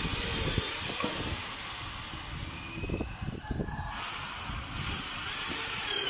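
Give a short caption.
Handheld power drill boring dowel holes into the edge of a wooden boat plank, running steadily with two brief stops. The holes are for the wooden pegs (pasak) that join the planks in traditional boat building.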